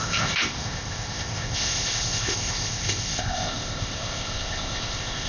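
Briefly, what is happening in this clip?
Thin fish curry sizzling and simmering in an aluminium kadai over a wood fire, a steady hiss.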